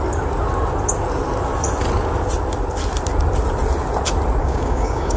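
Black-capped chickadees making scattered short, high chips and a flutter of wings as they come to and leave a hand full of sunflower seeds, over a steady low rumble.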